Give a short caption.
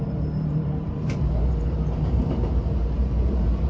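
Train running along the track, heard from inside the passenger car.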